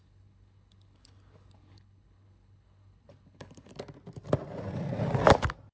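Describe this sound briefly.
Cardboard shipping box being handled.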